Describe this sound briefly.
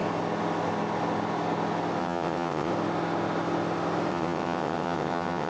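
Single-engine propeller aircraft engine heard from inside the cockpit of a Zodiac light plane, throttled up for takeoff.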